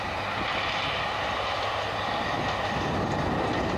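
A Class 55 Deltic diesel locomotive, powered by twin Napier Deltic two-stroke engines, approaches hauling a passenger train. Its running sound grows louder over the last second or so as it draws nearer.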